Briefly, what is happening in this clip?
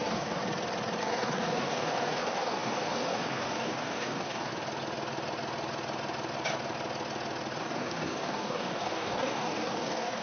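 Tractor diesel engine running steadily with a knocking clatter while it pulls a towed earth scraper through the soil.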